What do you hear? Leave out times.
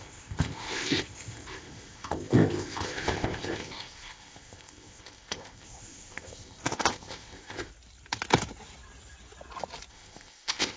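Irregular rustling, crinkling and light clattering: scattered short handling noises with no steady rhythm.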